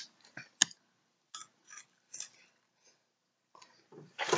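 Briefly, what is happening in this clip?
A person chewing a snack: soft, irregular mouth clicks and crunches with a few small handling sounds.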